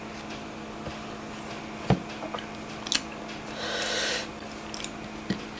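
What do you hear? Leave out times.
Barbecued chicken-tail skewers being handled on a plate: a few faint clicks and taps.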